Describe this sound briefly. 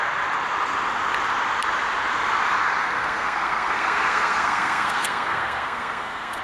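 Road traffic.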